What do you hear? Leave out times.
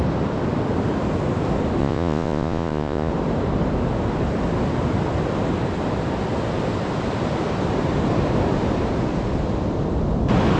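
Steady wash of ocean surf breaking on the beach, mixed with wind on the microphone.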